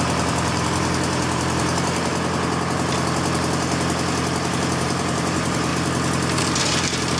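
Engine of a military rough-terrain crane running steadily at idle, holding the hook while chains are rigged for a lift.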